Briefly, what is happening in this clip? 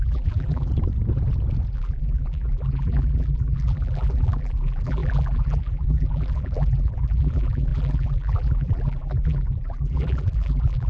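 Kayak paddling on open water: irregular splashes of the paddle and water slapping the hull. Under it runs a steady low rumble of wind on the microphone.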